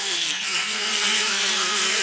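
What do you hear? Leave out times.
Dirt bike engine running hard on a motocross track, its pitch rising and falling as the rider works the throttle through jumps and corners.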